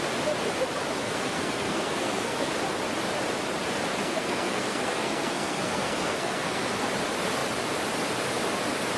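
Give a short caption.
Mountain river rushing over rocks as white-water rapids, a steady, even rush of water.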